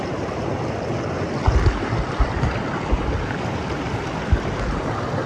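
Creek water rushing and churning over rock ledges in a shallow cascade, a steady dense rush, with a few low bumps in the middle.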